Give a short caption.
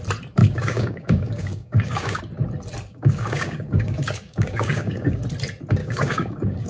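Electrolux Turbo Compacta 7 kg (LTC07) top-loading washing machine agitating a load of bed linen in water, a steady rhythm of sloshing swishes as the agitator turns back and forth in the wash stage.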